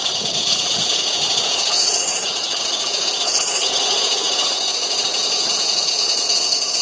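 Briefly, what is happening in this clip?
Live-steam garden-railway locomotive running along its track.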